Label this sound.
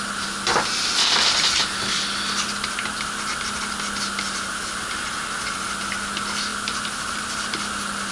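room tone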